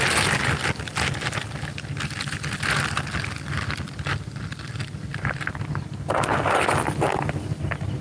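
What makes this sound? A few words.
rustling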